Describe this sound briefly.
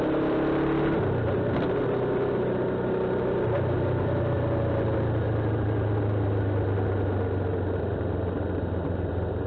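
Motorcycle engine running under load at circuit speed over a steady rush of noise.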